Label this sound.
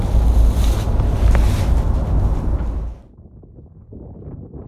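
wind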